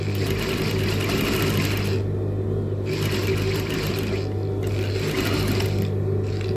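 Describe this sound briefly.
Industrial lockstitch sewing machine stitching a seam along a fabric fold, its motor humming steadily. The stitching stops and restarts a couple of times while the motor keeps running.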